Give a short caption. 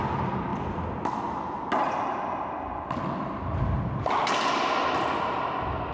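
Racquetball being struck: a series of sharp, irregularly spaced cracks of the ball off racquets and walls, each ringing on in the hard-walled court.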